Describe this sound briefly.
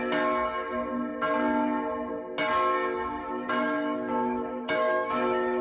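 Two bronze church bells swinging and ringing in the tower.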